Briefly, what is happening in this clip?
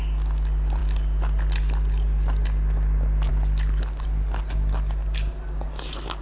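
Close-miked eating of a soft steamed dumpling: biting and chewing with wet, irregular mouth clicks and smacks. A steady low hum runs underneath.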